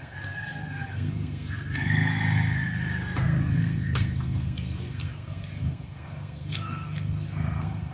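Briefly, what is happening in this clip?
Chickens clucking and birds chirping faintly, with scattered clicks and cracks as cooked blue crab shells are broken and eaten by hand.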